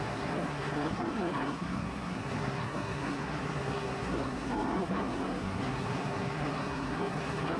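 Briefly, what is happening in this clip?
Lincoln Town Car engine idling steadily, with a few brief knocks scattered through.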